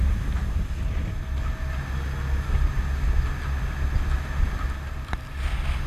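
Wind buffeting the microphone over the steady low rumble of a cargo ferry under way at sea. A single faint click about five seconds in.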